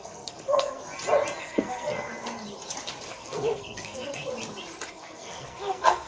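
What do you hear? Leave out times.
Mixed aviary birds.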